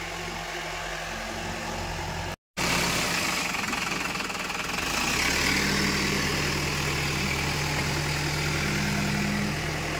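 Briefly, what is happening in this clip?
Escorts Digmax backhoe loader's diesel engine running as the machine works its front loader bucket through loose soil.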